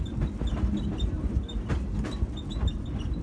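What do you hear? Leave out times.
A train car rolling along the track: a steady low rumble with frequent clicks and knocks from the running gear, and short high squeaks recurring all through.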